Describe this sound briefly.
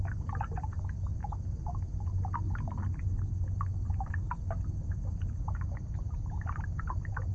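Water bubbling as gas bubbles form on electrodes in electrolysis.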